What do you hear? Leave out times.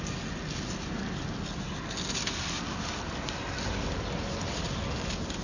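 A dry, sandy clod of dirt crumbled between the fingers, with grit and sand trickling down onto loose sand.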